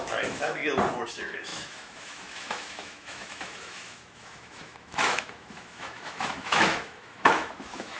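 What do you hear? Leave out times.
Packaging being handled.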